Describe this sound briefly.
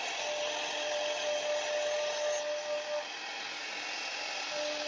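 CNC router spindle running with a thin end-mill bit cutting grooves into a wooden sheet, a steady high cutting noise.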